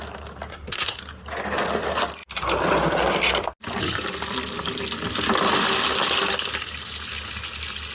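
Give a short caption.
Tap water pouring into a plastic basin of hairy ark clams (sò lông) as a hand stirs them, washing the shells before boiling.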